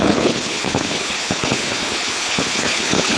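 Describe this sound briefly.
Daylight fireworks exploding overhead.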